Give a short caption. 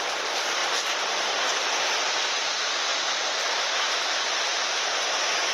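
Gullfoss waterfall's steady rushing roar of falling water.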